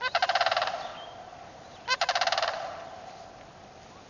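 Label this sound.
crane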